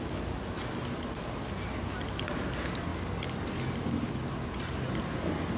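Metal knitting needles clicking and scraping against each other as stitches are worked, a run of light, irregular ticks.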